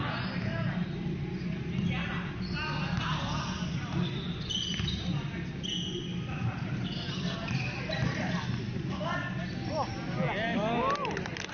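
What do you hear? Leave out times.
Basketball game in play: the ball bouncing on a hard court amid players' and spectators' shouts and chatter, in a reverberant covered hall.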